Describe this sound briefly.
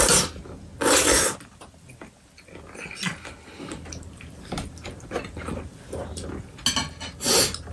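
Udon noodles being slurped and chewed from a bowl: repeated short, hissing slurps in clusters, with quieter chewing between them.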